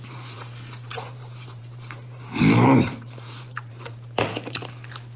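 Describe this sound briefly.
A man chewing pizza crust dipped in garlic butter sauce: soft crunching and wet mouth sounds over a steady low hum.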